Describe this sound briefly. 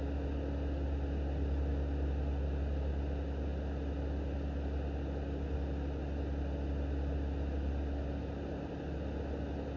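A steady low hum with a constant higher tone above it, unchanging throughout.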